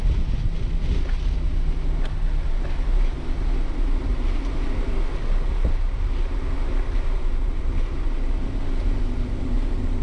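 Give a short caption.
Inside the cabin of a 2007 BMW 328i: its straight-six at light throttle with road and wind noise, a steady low rumble that eases off as the car slows and the revs fall.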